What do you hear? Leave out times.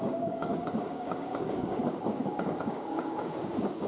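Keikyu electric train's traction inverter whining, rising slowly in pitch as the train accelerates.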